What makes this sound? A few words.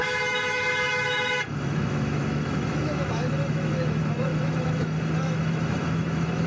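bus horn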